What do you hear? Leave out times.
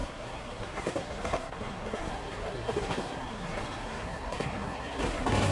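Express passenger train running at speed, heard from beside its coach.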